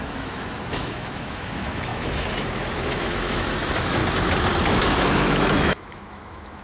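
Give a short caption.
Trolleybuses and other vehicles passing on a city street.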